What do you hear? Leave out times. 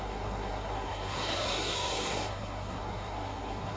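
Electric polishing motor running with a steady hum, the anodized aluminium footrest bracket pressed against its wheel in stretches with a rubbing hiss as the metal is polished.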